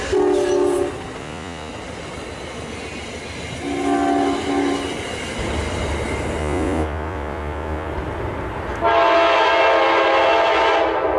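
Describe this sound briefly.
Locomotive air horn sounding a series of blasts, a chord of several notes at once.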